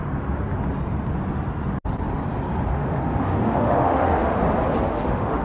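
Steady outdoor traffic noise that swells and fades again around four seconds in, broken by a brief dropout about two seconds in where the recording cuts.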